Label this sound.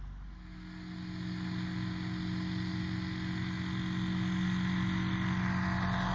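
light aircraft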